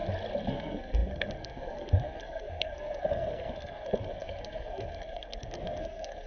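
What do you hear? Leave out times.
Underwater sound picked up by a camera held beneath the surface while snorkeling: a muffled, steady water noise scattered with many small clicks.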